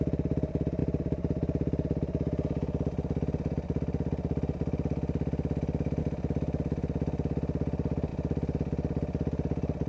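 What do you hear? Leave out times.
Dirt bike engine running at a steady pace, heard from the rider's onboard camera.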